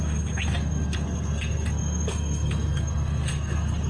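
Watermelon being bitten and chewed: faint, scattered short clicks and smacks, over a steady low background hum.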